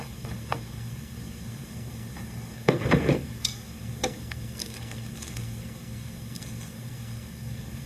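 Small metallic clicks and taps of a pressure gauge being fitted into an air rifle's body by hand, with a louder knock and rattle about three seconds in.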